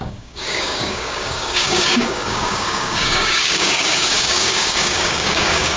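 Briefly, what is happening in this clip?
Water running from a handheld shower sprayer into a bathtub, splashing over a wet pug.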